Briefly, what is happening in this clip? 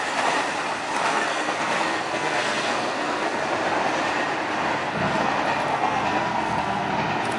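Double-stack intermodal train's loaded well cars rolling past on steel rails.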